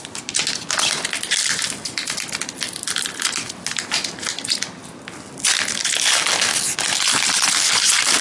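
Foil booster-pack wrapper being crinkled and torn open by hand: a sharp click at the start, rapid crackling, then denser, louder crinkling from about five and a half seconds in.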